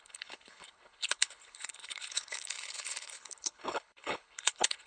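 Small cardboard box of a 1/64 scale diecast model car being opened by hand: faint scattered clicks and taps, with a stretch of packaging rustling in the middle.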